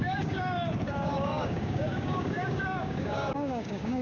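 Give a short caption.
Several men's voices talking and calling out together over a steady low rumble of street traffic.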